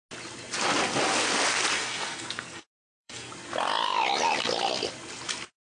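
Splashing water as a person jumps into a swimming pool, with a sharp splash about a second in. After a short break of dead silence, a person gives a loud, wavering yell about four seconds in. Brief gaps of dead silence split the sound at each edit.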